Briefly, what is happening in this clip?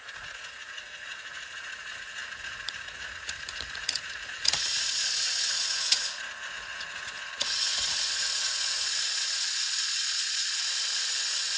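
Battery-powered Plarail toy shinkansen trains running on blue plastic track: a small electric motor and gearbox whirring, with light clicks.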